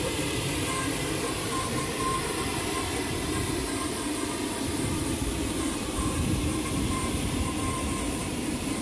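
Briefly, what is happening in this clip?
Steady aircraft turbine noise with a high steady whine and slowly gliding tones.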